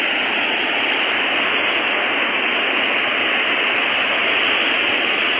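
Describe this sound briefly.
Floodwater rushing in a swollen river, a steady, dense rushing noise with no break.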